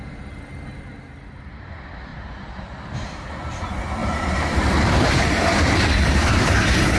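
ICE high-speed electric train approaching and running past on the near track. A rushing rail noise builds from about three seconds in and is loud by about five seconds.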